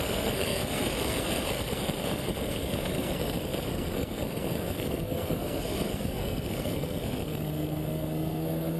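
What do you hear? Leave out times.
Single-turbo Mazda RX-7's rotary engine at speed on a race track, under a steady rush of wind and road noise.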